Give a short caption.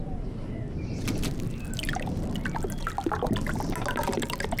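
Liquid poured from a glass bottle into a glass mug.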